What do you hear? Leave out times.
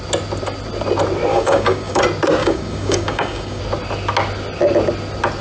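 Small irregular metal clicks and taps of a sewing machine's bobbin case being fitted and pressed into place in the shuttle hook.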